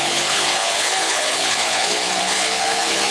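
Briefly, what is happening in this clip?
Big block V8 driven by a Spintron motor rig, whining in a steadily rising pitch as its speed climbs.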